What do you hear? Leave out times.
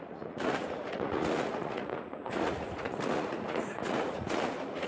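Many fireworks going off at once.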